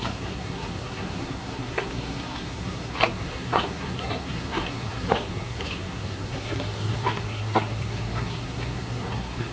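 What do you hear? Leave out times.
A person biting and chewing pizza close to the microphone.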